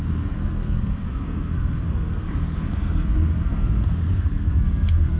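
A cat purring steadily while it is stroked, a low continuous rumble that grows a little louder over the last couple of seconds.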